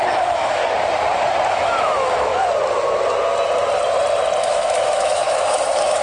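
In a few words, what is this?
urine stream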